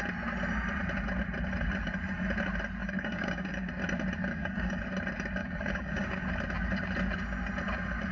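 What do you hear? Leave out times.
Rally car engine running hard at speed, heard from inside the cabin, its note fairly steady with only small rises and falls, over road and tyre noise.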